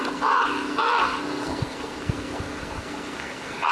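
Crow cawing: three caws in quick succession about half a second apart, then a single louder caw near the end.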